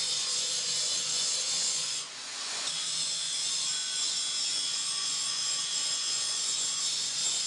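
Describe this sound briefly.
Angle grinder disc grinding a metal block, throwing sparks: a continuous high-pitched grinding hiss that dips briefly several times.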